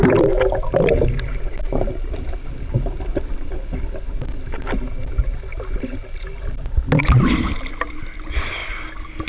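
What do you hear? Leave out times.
Snorkeling under water.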